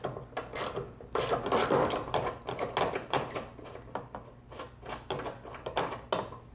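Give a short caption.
Hand ratchet clicking in quick runs while a battery hold-down bolt is loosened, with light metallic taps and rattles of the socket and extension; the clicking is densest in two spells, with a sparser stretch between.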